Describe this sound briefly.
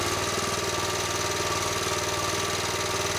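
Engine of a small Kranman 1750 4WD forest machine running steadily while its hydraulic crane moves the harvester head.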